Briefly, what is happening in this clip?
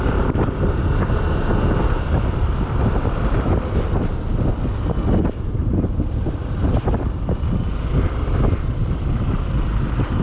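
Wind buffeting the microphone on a moving motorcycle, with the motorcycle running underneath.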